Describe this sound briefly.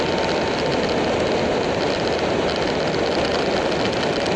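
Buell 1125R motorcycle riding at speed: steady wind rush over the microphone with the V-twin engine running underneath.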